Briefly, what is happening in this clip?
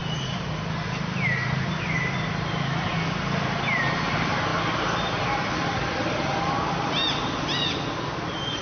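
Birds calling in the forest.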